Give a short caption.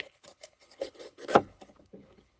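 A chef's knife cutting into a red bell pepper over a wooden cutting board: scattered crisp cuts and small knocks.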